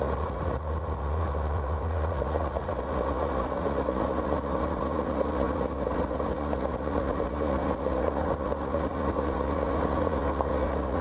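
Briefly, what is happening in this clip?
A car driving at a steady speed: a constant engine hum with continuous road and wind noise.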